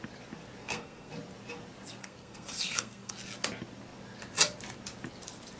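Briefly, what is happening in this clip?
Tape being peeled off a statue's reglued arm.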